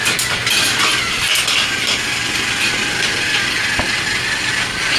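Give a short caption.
Battery-powered toy Thomas train running on plastic track: a steady whirring, rattling gear-motor sound.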